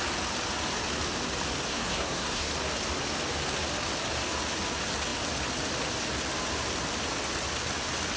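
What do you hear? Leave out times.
Fountain water jets splashing into a pool: a steady rush of falling water.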